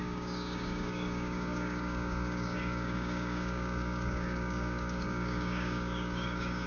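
Aquarium air pump humming steadily, with the bubbling and trickling of the sponge filters it drives in the fish tub.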